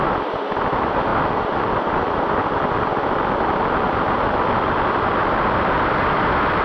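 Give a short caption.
Electric motor and propeller of an HD-Wing RC flying wing running in flight, heard through its onboard camera as a loud, steady rush of motor and wind noise.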